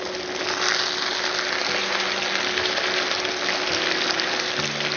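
Bone-in chicken pieces sizzling as they fry in hot mustard oil in a pan, browning toward golden. A steady sizzle that swells during the first second and then holds.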